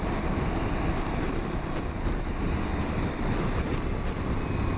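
Motorcycle riding noise: a steady, loud rush of wind and rumble from a riding Aprilia Tuareg 660, its parallel-twin engine running underneath.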